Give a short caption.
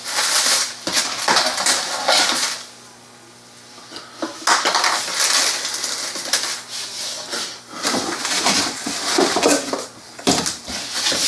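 Handling noise from unpacking an electric pressure washer: a cardboard shipping box flexing and scraping, plastic parts knocking and rattling, and plastic bags rustling, in irregular bursts with a few short pauses.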